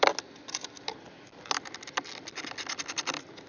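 Irregular light clicks and scrapes of a T-handle driver backing out 7 mm screws from the plastic dashboard panel.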